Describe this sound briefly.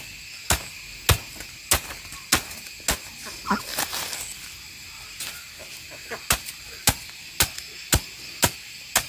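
Chopping with a heavy blade.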